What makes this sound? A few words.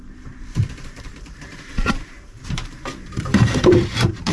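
thumps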